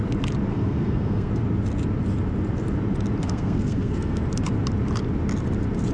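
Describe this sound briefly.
Steady low roar of a Boeing 787 Dreamliner's cabin in cruise, with scattered crinkles and clicks of foil and plastic food wrappers being handled at the tray table.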